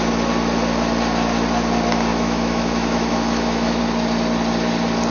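Steady low electrical hum with faint hiss: background noise of the recording setup, with no other distinct sound.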